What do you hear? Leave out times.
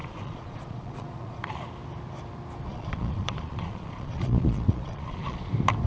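Fishing rod and reel handled during a lure retrieve.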